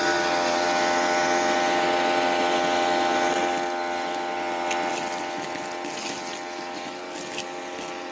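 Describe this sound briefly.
Vacuum cleaner running with a crevice nozzle on carpet, a steady motor whine, with clicks and rattles of dry pasta, bits of plastic and beads crunching up the hose.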